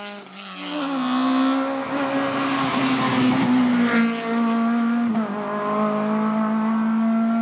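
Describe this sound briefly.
Rally cars at full attack on a tarmac stage, one after another: engines revving hard, climbing through the gears and dropping away on lift-off and braking, with some tyre squeal.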